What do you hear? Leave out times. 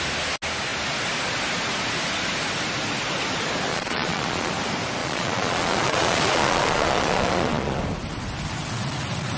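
New Shepard booster's BE-3 hydrogen-fuelled rocket engine at liftoff, a loud, steady rush of noise.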